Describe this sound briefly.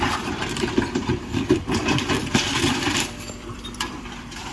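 Excavator engine running steadily while the machine crushes and tears through demolition debris of wood and metal sheeting.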